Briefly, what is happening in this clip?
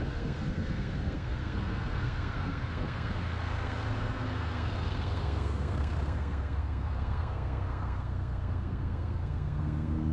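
Single-cylinder four-stroke engine of an up-specced Yamaha Y15ZR, on its stock exhaust, running under way.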